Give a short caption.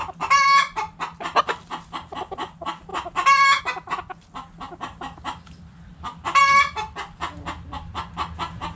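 Backyard chickens clucking in a steady run of short clucks, with five louder drawn-out hen calls spaced through it.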